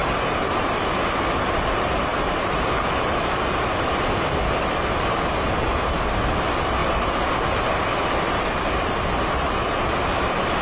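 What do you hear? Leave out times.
Steady rush of strong hurricane wind.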